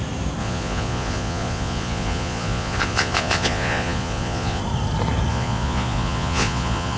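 Four sharp, loud clicks in quick succession about two and a half seconds in, over faint steady outdoor background noise.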